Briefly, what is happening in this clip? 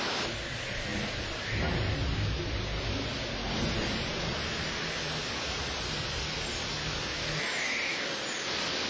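Hurricane wind and rain on a camcorder microphone: a steady rushing noise.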